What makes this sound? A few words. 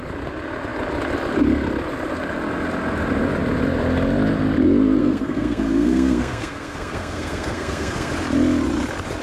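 dirt bike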